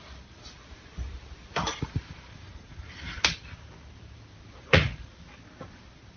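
A few sharp knocks and taps over quiet room tone: one about one and a half seconds in, a louder one about three and a half seconds in and the loudest about five seconds in, the handling and movement noise of someone shifting about with a phone camera.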